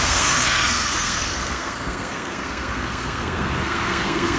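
Road traffic on a wet road: tyre hiss from a passing car swells in the first second, then eases to a steady traffic hiss.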